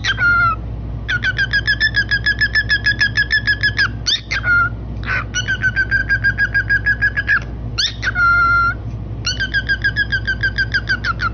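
Cockatiel whistling: a quick rising whistle, then long runs of rapid repeated chirping notes, about six a second, with the pattern repeating three times.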